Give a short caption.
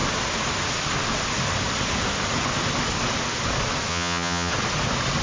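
Waterfall pouring down a rock face into its plunge pool: a steady, unbroken rush of falling and splashing water, heard close up at the base of the fall.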